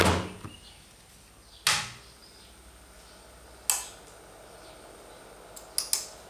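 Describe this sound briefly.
A mains plug pushed into a power strip socket with a quick cluster of knocks and clicks.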